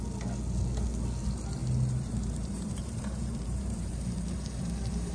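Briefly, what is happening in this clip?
Thick-cut pork sizzling on a round tabletop Korean barbecue grill plate, a steady frying hiss.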